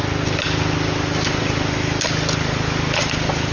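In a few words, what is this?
chopping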